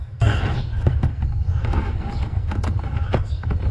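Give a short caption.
Cabin air filter being pulled out of its plastic housing behind the glove box.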